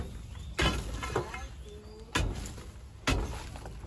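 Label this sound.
digging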